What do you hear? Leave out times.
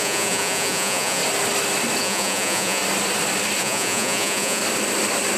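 Steady machine whir and hiss at an unchanging level, with several constant high whines running through it.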